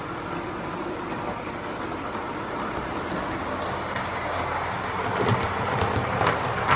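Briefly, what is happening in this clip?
Dapol OO gauge class 73 model locomotive running on layout track.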